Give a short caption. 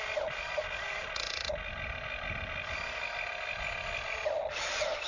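Small electric gear motors of radio-controlled construction trucks whining as they run, with the pitch stepping up and down and a few small clicks.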